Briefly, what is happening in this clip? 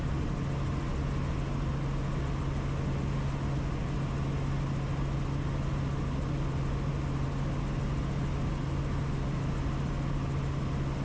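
Helicopter in flight heard from inside the cabin: a steady, loud drone of engine and rotor with a strong, unchanging low hum.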